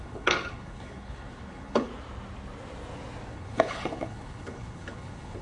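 Sharp metallic clicks from small steel parts and a screwdriver being handled against a Singer 503A sewing machine's head: three separate clinks, the last followed by a short rattle.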